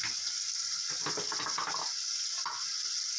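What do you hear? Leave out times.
Chopped onion and small shrimp sizzling steadily in hot oil in an aluminium pot.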